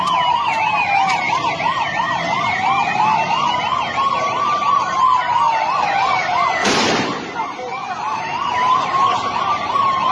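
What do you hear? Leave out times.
Police escort sirens sounding together.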